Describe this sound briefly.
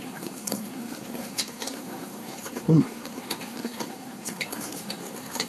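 A person chewing and biting mouthfuls of fried rice close to the microphone.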